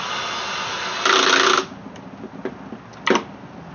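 Cordless drill driving a pocket screw: the motor runs steadily, then gets much louder for about half a second as the screw draws the joint tight, and stops suddenly. Two sharp knocks follow, the louder one near the end.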